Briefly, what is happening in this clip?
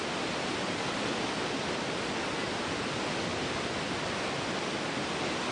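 Large multi-tiered cascade waterfall: water rushing steadily down many rock ledges in an even, unbroken roar.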